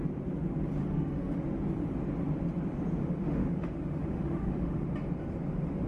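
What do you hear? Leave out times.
Cabin noise of an Airbus A319-111 taxiing, heard inside the cabin: a steady low drone of its CFM56 engines at taxi power.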